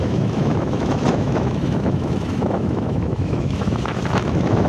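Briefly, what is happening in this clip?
Wind blowing hard across a phone's microphone on a moving motorcycle: loud, steady, low rumbling noise.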